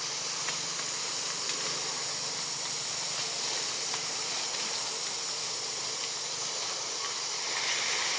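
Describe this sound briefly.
Steady high-pitched drone of forest insects.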